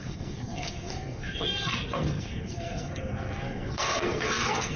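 A spatula scraping and clinking faintly against a frying pan while stirring thick chicken gravy, with a louder run of scrapes about four seconds in.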